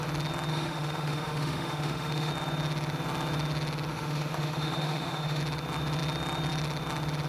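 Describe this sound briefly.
Quadcopter's electric motors and propellers running steadily in flight, heard from on board the craft: an even hum with a thin high whine that comes and goes.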